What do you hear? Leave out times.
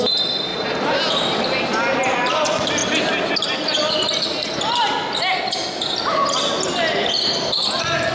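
A basketball bouncing and being dribbled on an indoor court in a large gym, with voices calling and shouting over it throughout.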